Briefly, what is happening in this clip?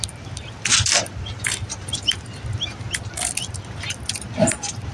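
Small birds (dark-eyed junco, American goldfinches, sparrows) pecking through a platform feeder of mixed seed and peanuts.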